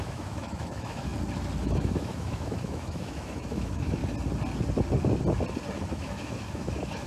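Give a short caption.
A lobster boat's engine running steadily while a trawl of traps is hauled, with uneven gusts of wind noise on the microphone.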